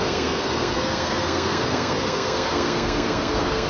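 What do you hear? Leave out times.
Steady rushing of a small stream riffle as water spills over rocks, an even unbroken wash of sound.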